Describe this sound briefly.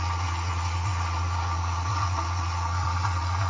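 A Samsung dishwasher that is showing a 1E error code.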